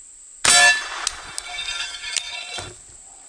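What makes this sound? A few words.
gunshot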